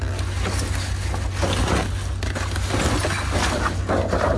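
Rummaging through discarded goods in a dumpster: irregular rustling, crinkling and clattering of items being moved and handled, with one sharp knock about two seconds in and a steady low hum underneath.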